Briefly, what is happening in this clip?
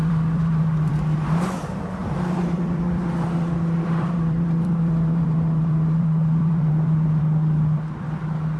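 Lexus IS350 V6 with a Tsudo mid pipe and muffler delete, heard from inside the cabin while cruising: a loud, steady exhaust drone.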